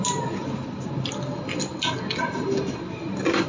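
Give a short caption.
Scattered light clicks and taps of tableware being handled: a spoon and fingers on a china saucer and a plastic yogurt cup.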